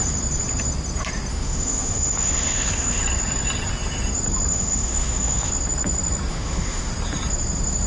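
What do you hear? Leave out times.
Insects chirring in a steady, high-pitched drone from riverside vegetation.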